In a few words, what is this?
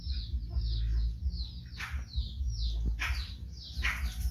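bird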